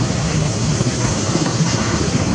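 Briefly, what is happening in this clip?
Steady background noise with a low rumble and a hiss above it, unchanging, with no distinct events.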